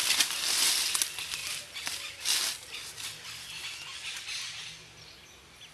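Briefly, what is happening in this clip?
Dry leaves and twigs crunching and rustling under a person's feet and body as they walk through leaf litter and sit down among fallen branches.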